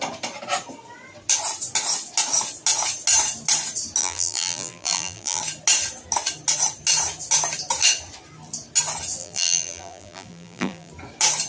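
A knife blade scraping sugar out of a ceramic bowl held over a stainless steel mixing bowl, in quick, sharp strokes of about two or three a second. The strokes pause briefly near the end, then start again.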